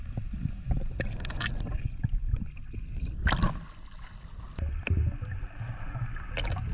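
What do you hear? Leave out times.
Underwater sound picked up by a camera in its housing: a steady low rumble of moving water with bubbling and many irregular sharp clicks and knocks.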